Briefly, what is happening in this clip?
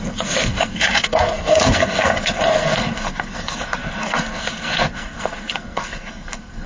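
Aluminium mess tins and camping cook kit being unpacked and handled: irregular clatters, clicks and rubbing of metal, in bunches with quieter gaps between.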